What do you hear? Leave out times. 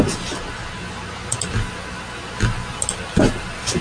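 Scattered short clicks and light knocks at a computer desk, typical of a mouse being clicked, including two quick double-clicks.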